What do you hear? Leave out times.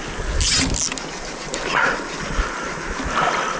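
Wind and handling noise on the microphone over gentle river water.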